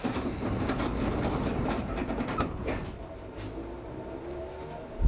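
Sangi Railway Hokusei Line 270 series narrow-gauge electric train running, its wheels clattering and clicking over the track. From about the middle, a whine from the motors rises steadily in pitch as the train picks up speed. A short heavy thump comes near the end.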